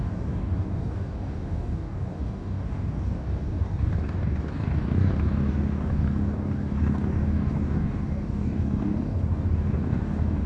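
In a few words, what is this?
engine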